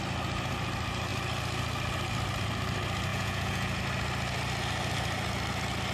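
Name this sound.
road roller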